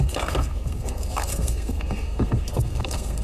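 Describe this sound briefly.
Steady low rumble of a car cabin with the engine running, over a scatter of short clicks, knocks and rattles from things being handled inside the car.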